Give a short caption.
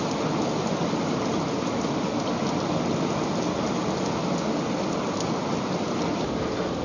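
Heavy rain falling steadily, drops striking outdoor surfaces.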